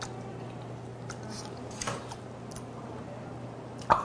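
Soft, wet chewing of steamed lobster tomalley, with small clicks and crackles of chopsticks against the shell. About four seconds in, a sudden loud vocal exclamation breaks in and is held.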